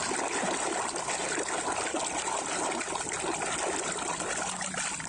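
Water sloshing and splashing in a tub as a hand swishes a plastic toy through it, washing it, with a continuous churning of small splashes.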